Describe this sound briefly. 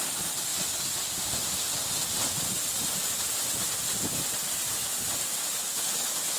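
Waterfall crashing down a rock face close to the microphone: a loud, steady rush of falling water, with irregular low buffeting on the microphone from wind or spray.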